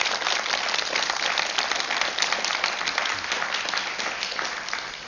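Studio audience applauding, loudest at the start and then slowly dying away.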